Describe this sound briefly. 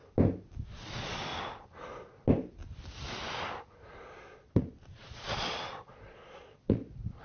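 A man breathing through slow kettlebell sumo deadlifts.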